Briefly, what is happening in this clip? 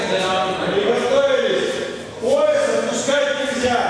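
Many children's voices and calls echoing in a large gym hall, with scattered thuds of feet and bodies on the tatami mats as they strain and pull in pairs.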